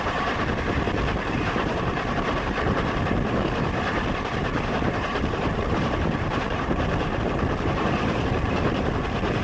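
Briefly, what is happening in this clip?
Steady rush of wind and running noise from a moving train close behind class A4 steam locomotive 60007, with no distinct exhaust beat or whistle.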